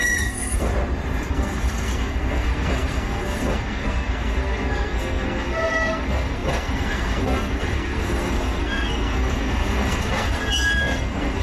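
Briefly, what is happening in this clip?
Train running on the rails: a steady low rumble with scattered short squeaks and a few sharp clicks from the wheels and carriage.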